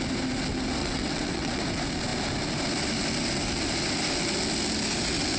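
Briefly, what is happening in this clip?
Boeing 787-8 airliner's jet engines at takeoff power as it rolls down the runway: a loud, steady jet roar with a steady tone running through it.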